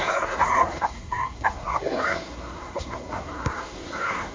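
23-day-old dachshund puppies whimpering and squeaking: a tangle of short, high, wavering cries in the first second, then scattered single squeaks.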